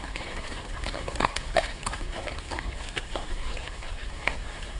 three horse riders passing by on a path in the woods
soundmap nrw - social ambiences and topographic field recordings
Windeck, Germany